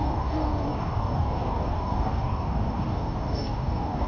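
Steady low rumble of wind buffeting the microphone. Over it come two short, low hooting calls in the first second, and a couple of faint, high, thin chirps near the end.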